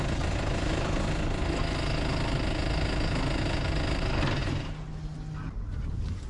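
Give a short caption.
Sailboat's inboard engine running steadily while the boat comes alongside the pontoon.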